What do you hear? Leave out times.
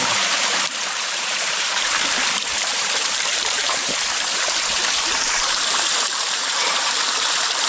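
Silver Streams waterfall's thin cascade pouring and splashing over a man standing beneath it, a steady loud rush of falling water close to the microphone.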